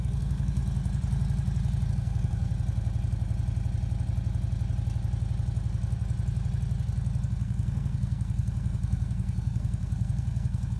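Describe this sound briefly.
Harley-Davidson Road Glide Twin Cam V-twin idling through Vance and Hines Power Duals headers and Arlen Ness by Magnaflow mufflers, a steady, deep exhaust note.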